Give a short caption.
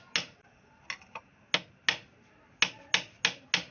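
A hammer striking a steel punch set against the stop-motion clamp at the centre of a sewing machine's handwheel to tighten it.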